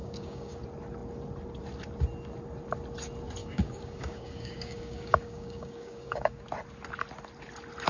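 Steady electric whine of a 24-volt Minn Kota Terrova trolling motor holding the boat, over a low rumble, with a few short knocks of gear against the boat. Near the end comes a rush of splashing as a hooked blue catfish is worked toward the landing net.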